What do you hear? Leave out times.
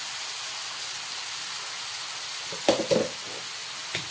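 Minced-meat balls sizzling in hot oil in a frying pan: a steady hiss, with a few brief louder sounds.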